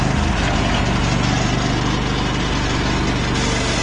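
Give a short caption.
Lucas Mill 618 swing-blade sawmill running under load, its Briggs & Stratton Vanguard 18 HP V-twin engine driving the circular blade through lodgepole pine.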